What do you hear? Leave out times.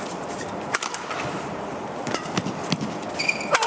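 Badminton doubles rally.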